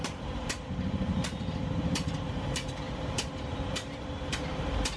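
Hammer striking metal in a steady rhythm, about nine sharp blows in five seconds, over a steady low hum and rumble of machinery.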